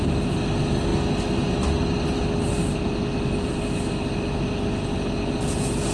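Steady running noise inside a light rail train moving slowly, with a constant hum. A hiss grows louder about five seconds in.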